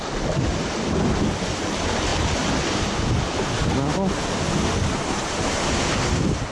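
Sea surf surging and washing over shoreline rocks around a wader's feet, with strong wind buffeting the microphone. A brief pitched sound cuts through just after four seconds.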